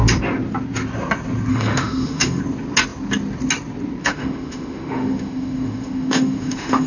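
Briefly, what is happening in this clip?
Lock pick working the pins of a cross-keyway garage lock cylinder: irregular small metallic clicks and ticks as pins are probed and set.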